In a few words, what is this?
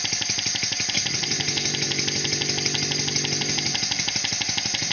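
model steam engine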